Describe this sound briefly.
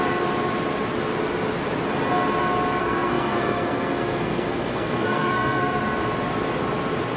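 Large bronze bell hung in a wooden frame, tolled slowly.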